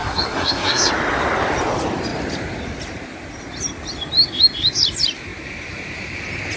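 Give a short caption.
Double-collared seedeater (coleiro) singing.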